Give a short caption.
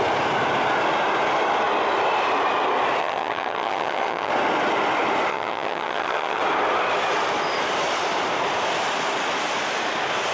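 Container freight train's wagons rolling past close by: a loud, steady rumble and rattle of steel wheels on rail with faint repeated clicks.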